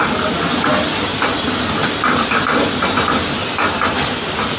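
Irregular light knocks and clicks, about ten in five seconds, from folded cloth bags being fitted into the metal spiral coils of an open bag vending machine, over a steady background hiss.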